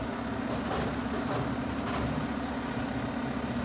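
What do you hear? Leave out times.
Front-loader garbage truck's engine running under hydraulic load as its front forks lift a dumpster up over the cab and tip it.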